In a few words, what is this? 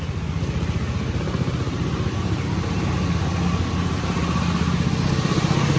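road traffic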